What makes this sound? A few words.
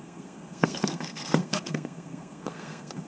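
handling noise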